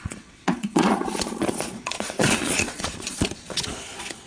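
A scissors blade is drawn along the packing tape of a cardboard shipping box, slitting it open. Then the cardboard flaps are pulled open: a run of scrapes, clicks and cardboard knocks, with a longer scraping drag a second or two in.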